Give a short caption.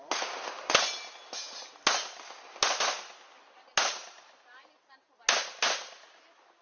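A competitor fires a pistol through an IPSC stage: about twenty shots, mostly in quick pairs.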